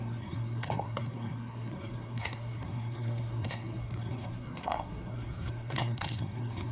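Pokémon trading cards being slid and flicked one behind another in the hand, giving scattered crisp clicks and snaps of card stock at irregular intervals, over a steady low hum.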